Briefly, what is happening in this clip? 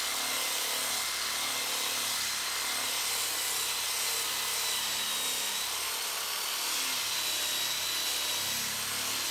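Electric drill with a rotary sanding attachment running continuously, the pad rubbing on wood: a steady high whine that wavers slightly in pitch over a dense sanding hiss.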